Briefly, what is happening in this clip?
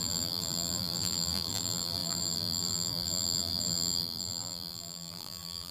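Insects chirping.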